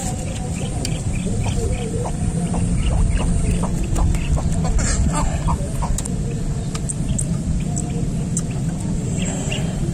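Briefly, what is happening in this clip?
Birds and fowl calling in short, repeated chirps and clucks, over low rustling and a few sharp clicks, with a faint steady high-pitched whine throughout.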